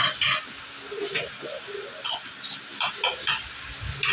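Metal fork and spoon clicking against ceramic plates during a meal: about ten light, irregular clicks, some with a short ring.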